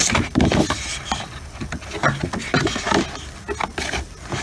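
Paper brochure being handled and flipped over an open cardboard box, with irregular rustles, scrapes and light taps.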